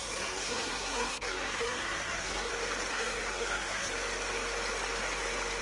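River water running over stones in a steady rush, with a constant low hum beneath it.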